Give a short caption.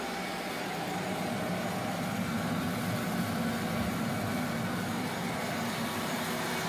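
Shop vacuum running steadily as the suction source of a homemade PVC-pipe cocoa bean winnower.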